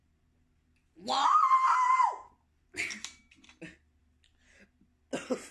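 A man's loud, held yell lasting about a second, then a few short breathy bursts of voice and a sharp cough near the end.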